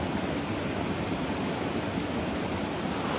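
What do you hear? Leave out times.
Mountain stream rushing steadily over small rocky cascades.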